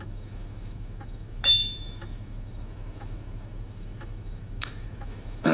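Wine glasses clinking together in a toast: a single bright glassy ring about one and a half seconds in that dies away within half a second. A short click follows near the end.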